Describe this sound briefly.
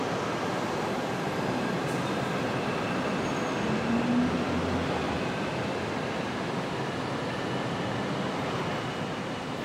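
Monorail train moving along the station platform on its rubber tyres.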